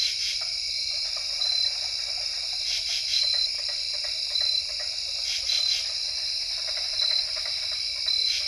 Wharton State Forst, NJ, USA - Bogs of Friendship, Part One
Katydids and carpenter frogs at the abandoned cranberry bogs of Friendship, NJ, located in Wharton State Forest, New Jersey; the heart of the pine barrens. This is an old recording, but I only recently discovered aporee. Microtrack recorder and AT3032 omnidirectionals